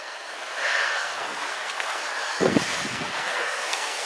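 Sea waves washing onto a rocky shore, a steady rush of noise that swells about a second in. A brief low thump comes about two-thirds of the way through.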